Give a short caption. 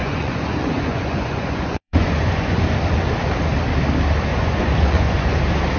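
Steady rush of a fast-flowing, swollen river.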